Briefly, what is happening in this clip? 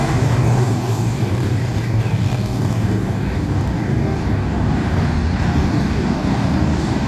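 A field of Street Stock race cars running laps around an oval track, a steady engine drone heard from the grandstand.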